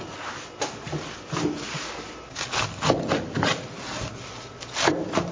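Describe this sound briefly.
Kitchen knife cutting bunches of young cabbage greens on a wooden cutting board.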